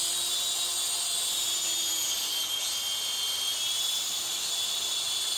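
WL Toys V913 electric RC helicopter's motor and rotors giving a steady high-pitched whine as it flies, the pitch wavering slightly about two and a half seconds in.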